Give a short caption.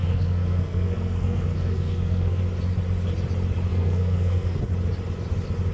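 Narrowboat engine running steadily, a low, even drone heard from on board the boat.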